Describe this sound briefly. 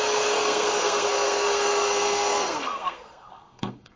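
Handheld heat gun running.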